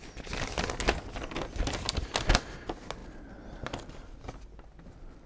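Paper and cardboard packaging rustling and crinkling as it is handled, with many small crackles over the first three seconds that then thin out.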